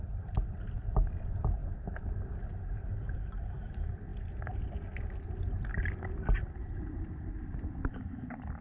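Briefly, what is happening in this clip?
Underwater sound picked up by a diver's camera.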